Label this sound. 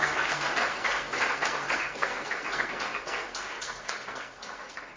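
applause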